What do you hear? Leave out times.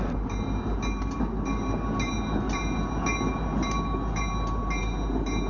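Diesel locomotive rumbling steadily as it rolls over a street crossing.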